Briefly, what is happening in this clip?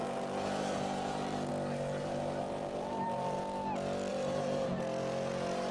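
Car engine revved up to high rpm and held there at full throttle, its rear tyres spinning and squealing under the load of a tug-of-war pull.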